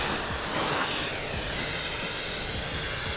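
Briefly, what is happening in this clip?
Pressure washer spraying water onto a car's body: a steady hiss of the spray over a constant low hum.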